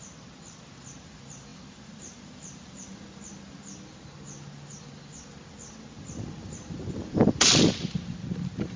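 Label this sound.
gunshot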